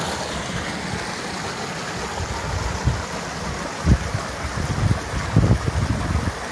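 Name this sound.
stream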